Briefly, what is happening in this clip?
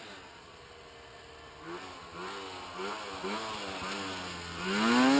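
Snowmobile engine revving as the machine rides toward the camera.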